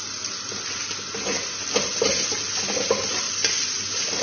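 Chopped onion, ginger and garlic sizzling in a little hot oil as they are sautéed toward golden brown. From about one and a half seconds in, they are stirred, and the utensil scrapes against the pan in irregular strokes.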